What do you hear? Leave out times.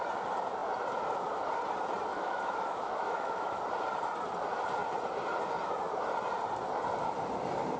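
Steam locomotive 6201 Princess Elizabeth approaching at speed, its noise building.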